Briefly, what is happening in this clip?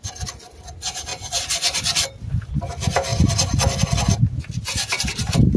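Wire brush scrubbing brake dust and rust off a truck's front brake caliper bracket, in runs of quick rough strokes with short pauses between them.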